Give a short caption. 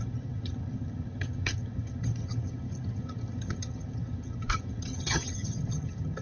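A dog biting and chewing at the thin stems of a bush.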